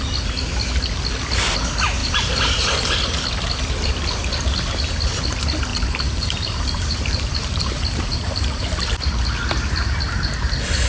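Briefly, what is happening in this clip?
Rainforest riverside ambience.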